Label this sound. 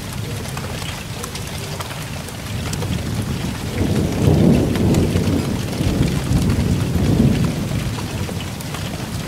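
thunderstorm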